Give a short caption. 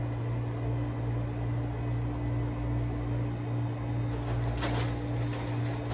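Steady low mechanical hum of commercial kitchen equipment, with scattered short rustles and knocks of paper bags and supplies being handled.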